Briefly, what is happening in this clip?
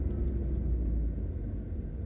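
Car engine and tyre rumble heard from inside the cabin while driving, a steady low drone whose engine pitch rises and falls a few times as the car speeds up and slows, with a few faint clicks.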